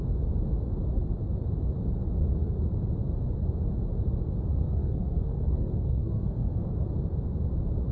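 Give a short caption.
Spaceship cockpit ambience: a steady deep rumble like brown noise, with faint high steady tones above it.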